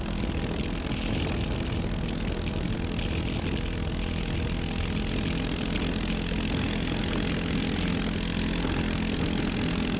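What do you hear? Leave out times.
ATV engines running under way.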